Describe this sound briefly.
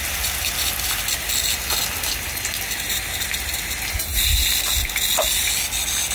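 Fine water spray hissing steadily as it falls through the leaves of a shrub and onto wet parrots. A few soft low bumps and faint clicks come through it.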